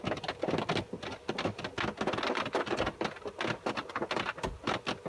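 Rain pattering, heard as a dense stream of light, irregular taps.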